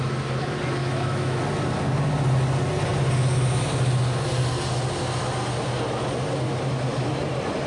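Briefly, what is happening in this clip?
Passenger train passing through a station.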